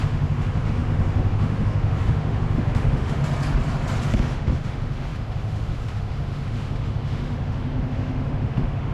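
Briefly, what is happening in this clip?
Steady traffic on a wide city arterial road: cars and trucks running past in a continuous low rumble, with a few short clicks or knocks.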